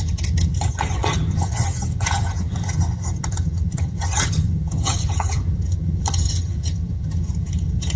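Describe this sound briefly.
Scissors snipping through paper in a long run of short, irregular cuts, faint, with paper rustling as the sheet is turned between cuts.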